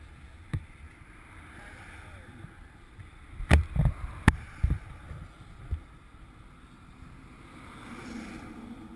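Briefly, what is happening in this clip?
Wind noise on a helmet-mounted GoPro's microphone, with a few sharp knocks against the camera or gear.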